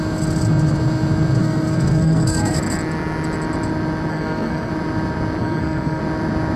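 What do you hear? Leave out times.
Brushless electric motor and propeller of a foam RC model plane running at steady cruise throttle, heard from the onboard camera as a steady whine.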